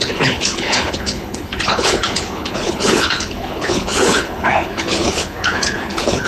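Loud slurping and chewing of noodles, in a quick run of short wet sucking strokes, with a drink being sipped from a glass and light clinks of chopsticks and dishes.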